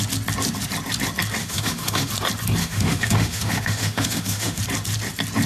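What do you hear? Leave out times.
Continuous scraping and knocking of a utensil working sambal ingredients (pineapple, shallots, red chillies and shrimp paste) against a bowl.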